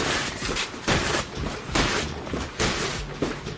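A push broom striking the taut clear plastic wall of an inflated CarCapsule car-storage bubble again and again, each stroke a sudden slap, about two a second.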